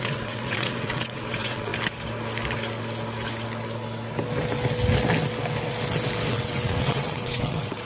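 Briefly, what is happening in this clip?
Vacuum cleaner running steadily as its hose and bristle brush tool suck up crunchy debris from carpet, with constant crackling and rattling of bits drawn into the hose.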